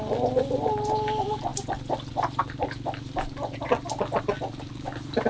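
Chickens pecking grain off a wet concrete yard: quick, irregular taps of beaks on the ground, with a drawn-out chicken call in the first second and a half.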